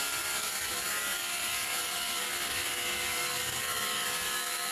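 Electric hair clipper running with a steady buzz as it is worked over a comb through the hair.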